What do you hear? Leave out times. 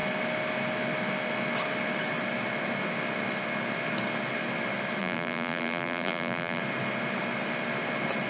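Steady machine hum with hiss and a couple of fixed tones, like a fan or appliance running in a small room. A few faint, scattered clicks of the kind a computer mouse makes.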